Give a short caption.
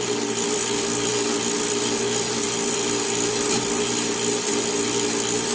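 Film projector running with a steady mechanical whir that does not change.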